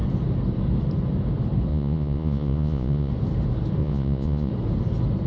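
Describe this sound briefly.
Steady cabin rumble inside an Airbus A320 rolling slowly on the ground, its CFM56-5A1 engines running at low thrust, with a few faint light clicks.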